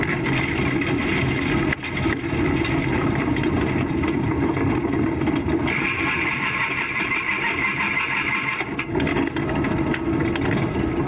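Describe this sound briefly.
Modified race car's V8 engine running hard, heard from inside the cockpit.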